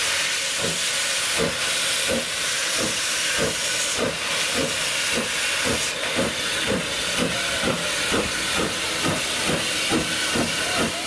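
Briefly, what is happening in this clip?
Hunslet Austerity 0-6-0 saddle-tank steam locomotive working a train.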